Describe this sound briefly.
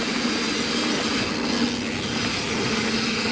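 Mountain bike rolling fast down a dirt trail: a steady rush of riding noise, with a low hum that fades in and out.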